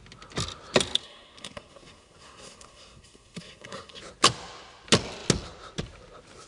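Plastic dashboard air vents and trim being pressed and snapped back into their clips, giving a series of sharp clicks and knocks. The loudest comes about four seconds in, with several more close together just after.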